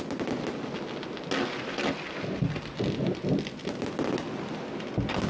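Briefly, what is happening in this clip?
Fireworks display: an irregular series of shell bursts and quick crackling reports.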